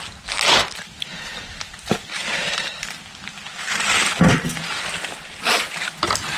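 Crinkling and rustling handling noises with a few sharp knocks, the loudest about four seconds in.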